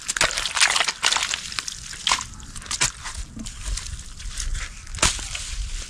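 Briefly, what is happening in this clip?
Broad-bladed hoe chopping into wet mud and turning it over: irregular wet strikes and slaps.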